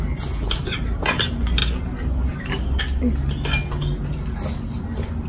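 Cutlery clinking against bowls and plates during a meal: many short scattered clinks over a steady low background rumble.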